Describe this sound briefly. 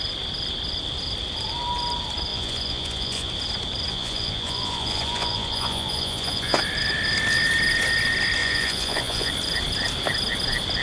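Night chorus of crickets: a steady high chirring with a faster pulsing trill above it. A few faint whistled calls come through it.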